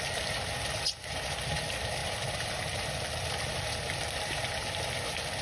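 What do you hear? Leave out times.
Heavy rain pouring steadily onto dry leaves and puddled ground.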